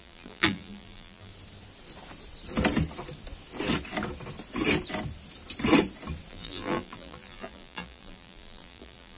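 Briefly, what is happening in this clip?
Hammer blows on stone: a run of irregular knocks.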